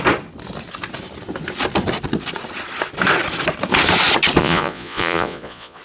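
Paper rustling and handling noises as a folded poster sheet is turned over, with scattered sharp crackles. The loudest rustles come about four seconds in and again just after five seconds.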